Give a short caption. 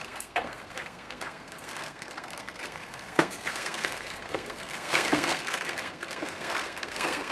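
Thin clear plastic wrapping crinkling and rustling as hands handle it and pull it back, with scattered sharper snaps among the steady crackle.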